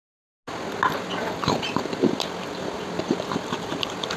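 Close-up mouth sounds of biting and chewing: scattered sharp clicks and small crunches, starting about half a second in, with one loud click soon after.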